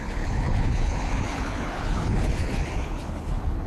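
Wind buffeting the phone's microphone outdoors. It comes as an irregular low rumble with a steady wash of noise that swells in the middle.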